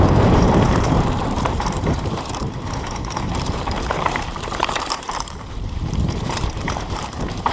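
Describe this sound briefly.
Mountain bike ridden fast down a rocky dirt trail, heard from a camera on the rider: a heavy rush of wind on the microphone and tyres on dirt and stones, broken by frequent sharp knocks and rattles from the bike.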